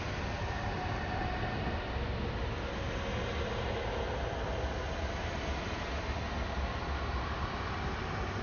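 Steady low rumble of outdoor background noise, with a few faint steady tones above it and no distinct events.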